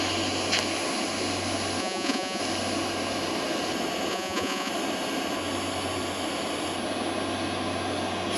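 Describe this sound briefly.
Lift-start TIG arc from a Simder SD5010 Pro welder burning steadily on steel with an even hiss and a faint high whine.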